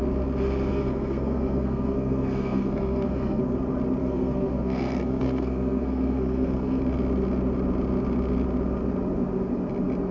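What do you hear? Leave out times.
Cessna 172SP's four-cylinder Lycoming piston engine and propeller droning steadily, heard inside the cockpit.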